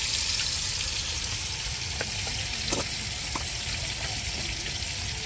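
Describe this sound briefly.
Masala-marinated chicken pieces frying in hot oil: a steady sizzle, with a few light clicks scattered through it.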